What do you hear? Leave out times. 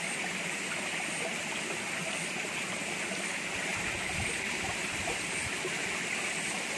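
Shallow stream running steadily over rocks.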